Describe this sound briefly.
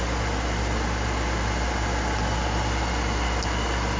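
Steady mechanical hum, like an electric fan or air conditioner running.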